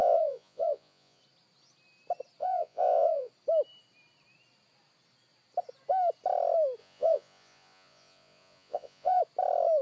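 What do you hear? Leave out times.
Spotted dove cooing.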